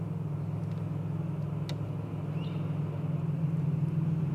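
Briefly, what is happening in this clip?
Steady low engine drone, slowly getting louder.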